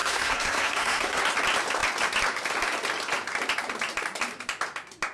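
Audience applauding, dense clapping that thins out and stops near the end.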